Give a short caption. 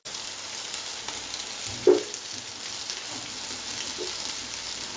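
Meat, bones, tomato, onion and ginger sizzling in a hot aluminium stockpot, stirred with a metal ladle that knocks and scrapes against the pot.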